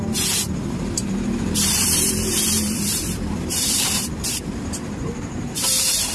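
Airbrush spraying paint onto a small plastic model-kit part in several short bursts of hiss, the trigger pressed and released again and again; the longest burst lasts about a second.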